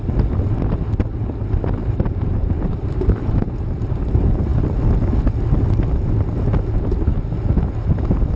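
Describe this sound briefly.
Wind buffeting the microphone of a bicycle-mounted GoPro at riding speed: a loud, steady, low noise with no pauses.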